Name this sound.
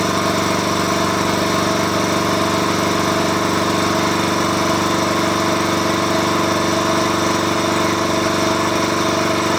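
vacuum pump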